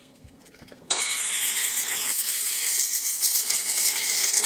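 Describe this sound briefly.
Handheld steam cleaner hissing steadily as it blasts steam into an aluminium compressor housing.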